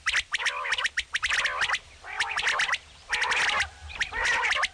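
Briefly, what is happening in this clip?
Common quail calling over and over, in quick groups of short, clipped notes.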